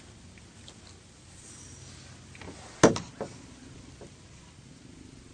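A paddle knocks against the side of a canoe: one sharp knock about halfway through, a lighter one right after it and a faint third about a second later, over faint low water noise.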